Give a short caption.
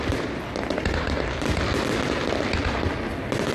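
A fireworks display: aerial shells launching and bursting in quick, continuous succession, with bangs and crackling all through. Crowd voices sound under the explosions.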